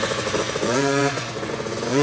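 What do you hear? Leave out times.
KTM 50 SX single-cylinder two-stroke mini dirt bike engine revving up and down in repeated bursts of throttle, its pitch rising and falling.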